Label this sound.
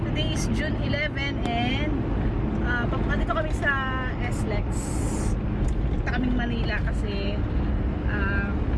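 car interior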